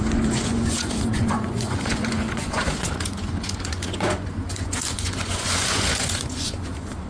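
White plastic grocery bags rustling and crinkling as they are handled and set down on a doormat, with a few sharp clicks. The sharpest click comes about three seconds in and the loudest rustle about six seconds in.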